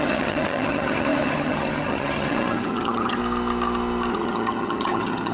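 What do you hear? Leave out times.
Bean-to-cup coffee machine brewing.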